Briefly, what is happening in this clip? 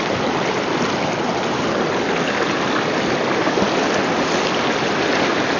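A small, shallow river rushing over rocks in fast riffles: a steady, even rush of water.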